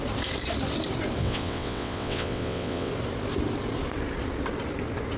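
Small stone chips tipped from a plastic bag into a steel mixer-grinder jar: a brief rattle and rustle about half a second in. After it come a few scattered light clicks and knocks as the lid and jar are fitted onto the base.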